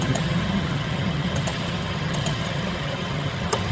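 Computer mouse button clicking, faint: four clicks about a second apart, most heard as a quick double tick of press and release. A low steady hum runs underneath.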